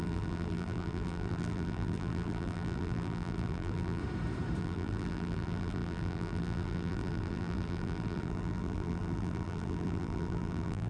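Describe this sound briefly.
Steady cabin noise of a jet airliner in flight.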